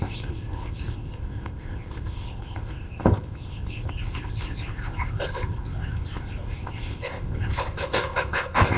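Chickens clucking, breaking into a fast run of loud clucks and squawks about two-thirds of the way in, with a few sharp knocks, the loudest near the end.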